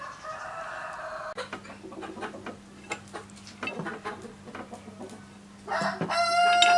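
A rooster crows, one loud, long, steady call of about a second and a half starting about five and a half seconds in, after a shorter, fainter call near the start. Small clicks and taps come and go throughout.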